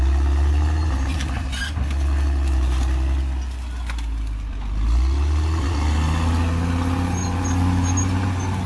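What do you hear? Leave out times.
Caterpillar D6R XL bulldozer's diesel engine working, its pitch rising and falling again and again as the load changes, with scattered light clicks and cracks.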